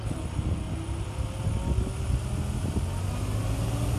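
JLG telehandler's diesel engine running steadily under load while its boom extends, with a few faint rising whines over the low engine hum.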